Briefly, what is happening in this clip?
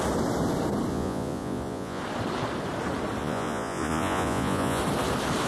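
Ocean surf.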